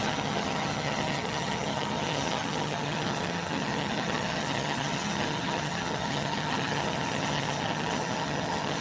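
Jet aircraft engine noise running steadily: a continuous rushing sound with a faint steady whine.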